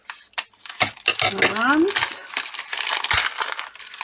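Scissors snipping into a paper wrapper, with a couple of sharp clicks, then paper crinkling and rustling as the package is opened and unfolded by hand.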